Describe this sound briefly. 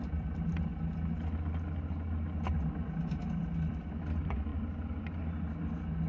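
Fishing boat's engine idling with a steady low hum.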